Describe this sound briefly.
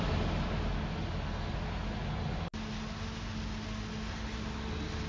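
Self-propelled forage harvesters running under load, chopping standing corn and blowing the silage into a truck alongside, a steady heavy machinery drone.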